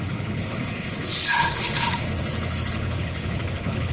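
Dried red chillies, dal and mustard seeds tipped from a steel plate into a frying pan: a short clatter of seeds with the steel plate ringing, about a second in, over a steady low hum.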